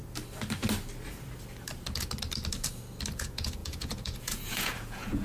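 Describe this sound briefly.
Typing on a computer keyboard.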